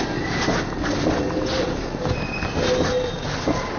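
Hands working crumbly polvorón dough of flour, shortening, margarine, sugar and egg on a floured board: soft, irregular pressing and patting sounds, slightly louder right at the start.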